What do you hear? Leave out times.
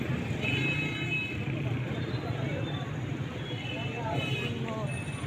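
Busy street traffic of motorcycles, their engines running close by, with a few short horn beeps and people talking in the background.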